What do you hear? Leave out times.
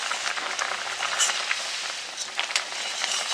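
Thin fish curry bubbling at a simmer in a steel kadai, with many small pops, and a steel slotted spoon stirring through it now and then.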